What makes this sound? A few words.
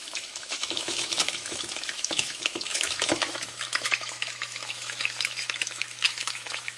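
frying eggs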